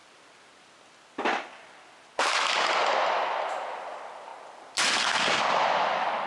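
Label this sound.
rifle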